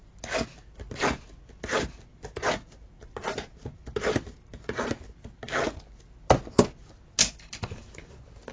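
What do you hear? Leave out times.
Sealed trading-card boxes being handled and opened: irregular scrapes, taps and crinkles of cardboard and plastic wrap.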